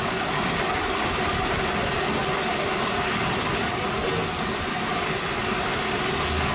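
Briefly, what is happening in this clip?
A steady stream of water pouring from a pipe into a mesh-covered steel drum, splashing without pause, over a faint steady machine hum.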